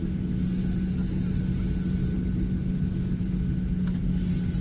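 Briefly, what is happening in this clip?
Airliner's engines running at taxi power, heard inside the passenger cabin.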